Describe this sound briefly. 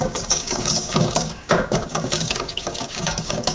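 A spoon stirring a thick ketchup, brown sugar and Worcestershire sauce mixture in a stainless steel mixing bowl, scraping and clinking against the metal.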